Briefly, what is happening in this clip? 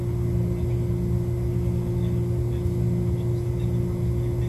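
Steady low hum with a few held tones and no sudden events: room noise from electrical or machine equipment.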